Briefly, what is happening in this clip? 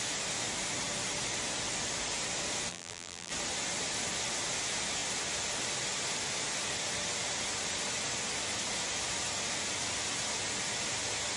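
Corn milling plant machinery running: a steady, even rushing noise with a faint hum.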